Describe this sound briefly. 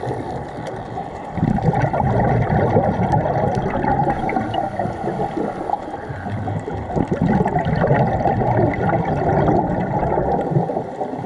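Underwater sound of a scuba diver's regulator breathing and exhaled bubbles.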